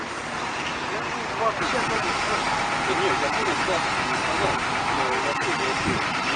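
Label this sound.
traffic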